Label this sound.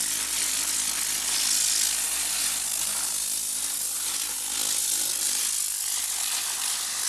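air cleaning gun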